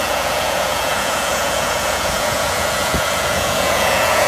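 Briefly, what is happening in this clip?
Hand-held hair dryer running steadily, blowing on a wet dog's coat.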